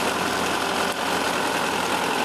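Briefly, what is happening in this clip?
Tractor engine running steadily while its boom-mounted mower cuts through weeds.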